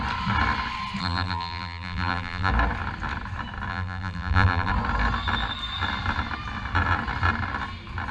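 Indoor volleyball play on a wooden court in a large echoing hall: the ball being struck and thudding, with a heavy thud about four and a half seconds in, brief high shoe squeaks on the floor, and players' voices.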